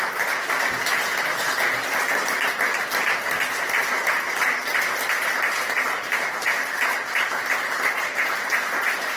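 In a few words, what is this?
audience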